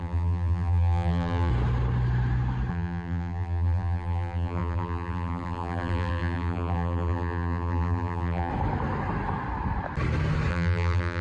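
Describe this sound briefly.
Steady road traffic on a multi-lane city road.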